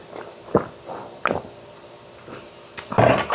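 A metal drinking mug set down on a tiled table: a loud clunk and a second knock just after, about three seconds in, after a couple of softer knocks earlier.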